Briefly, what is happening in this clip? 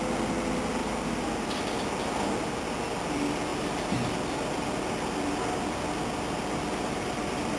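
Mobile truck crane's diesel engine running steadily through a heavy lift.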